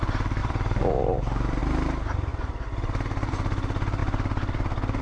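Royal Enfield Himalayan's single-cylinder engine running steadily as the motorcycle rides along a dirt track.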